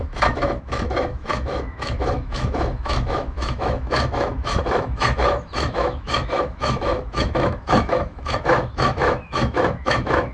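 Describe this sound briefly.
Spring pole lathe turning wood: a hand-held turning tool cutting a spindle that spins back and forth with each treadle stroke, giving a quick, regular rhythm of scraping cuts.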